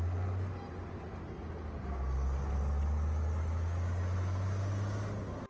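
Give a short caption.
Off-road vehicle engine running loudly with a deep, steady drone.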